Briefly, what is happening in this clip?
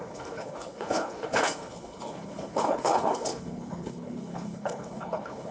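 Metal platform hand truck rolling and rattling over the floor.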